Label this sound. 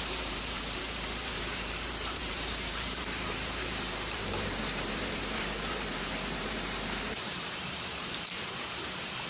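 metal knocking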